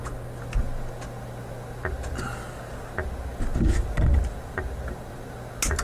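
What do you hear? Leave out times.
Small clicks and taps of hand tools working among the wiring of a metal radio chassis.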